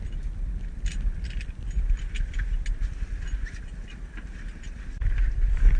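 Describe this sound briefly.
A steady low rumble with scattered clicks, knocks and rattles, the handling noise of a body-worn action camera being jostled about among hunting gear.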